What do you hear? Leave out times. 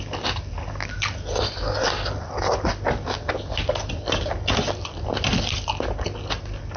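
Close-up mouth sounds of a person eating mutton dum biryani by hand: wet chewing and lip smacking with frequent crunchy bites, a string of sharp clicks throughout.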